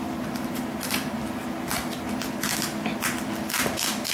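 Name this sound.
fabric book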